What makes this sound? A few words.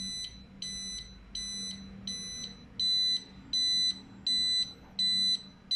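fire alarm panel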